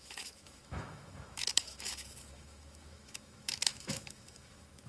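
Scissors cutting slits in a folded sheet of paper: a series of short snips, roughly one a second, with paper rustling in the hands between them.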